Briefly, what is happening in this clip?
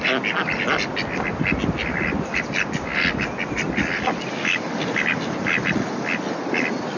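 A small flock of white domestic ducks quacking over and over.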